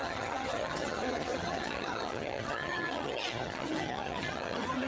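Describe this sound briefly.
Crowd babble in a busy fish market: many voices of shoppers and vendors talking over one another, steady throughout.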